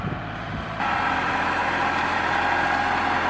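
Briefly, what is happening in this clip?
Kubota compact tractor's diesel engine running while it works a front-loader grapple.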